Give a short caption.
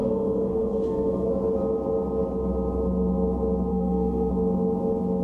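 A Paiste planetary gong played with a mallet, ringing in a steady sustained wash, while crystal alchemy singing bowls are struck with a wand, each adding a new clear ringing tone on top.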